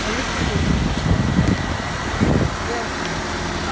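Car engine running at idle, just brought back to life by a jump start from a portable jump pack after the battery went flat. Faint voices over it.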